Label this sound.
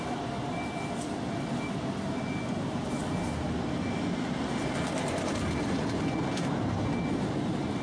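rumble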